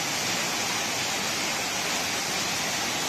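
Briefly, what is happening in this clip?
A coupled E5 and E6 series Shinkansen bullet train passes through the station platform at high speed. It makes a loud, steady rush of air and wheel noise.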